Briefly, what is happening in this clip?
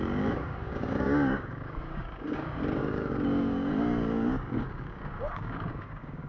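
Beta enduro motorcycle engine revving up and down constantly as the bike is ridden over rocky single track.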